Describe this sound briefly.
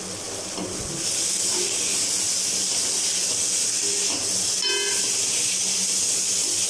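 Chopped onion, carrot and capsicum sizzling in oil and ghee in a metal kadai while a spatula stirs them.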